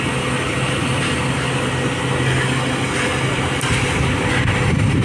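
Steady hum of construction-site machinery. A louder, uneven low rumble builds near the end.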